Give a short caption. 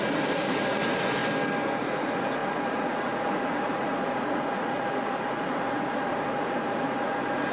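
Creality CR-X dual-extruder 3D printer running mid-print: a steady whine of its stepper motors and fans with faint scattered clicks.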